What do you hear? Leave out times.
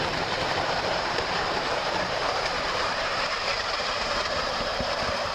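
Miniature ride-on live-steam locomotive running past with its train: a steady hiss and rush of steam with the rattle of its wheels on the rails.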